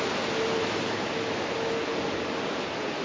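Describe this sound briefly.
Surf breaking on the shore with wind buffeting the microphone, a loud, steady rush of noise, in weather that seems to be a typhoon.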